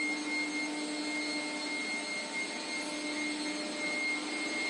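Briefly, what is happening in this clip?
Steel pipe induction annealing line running.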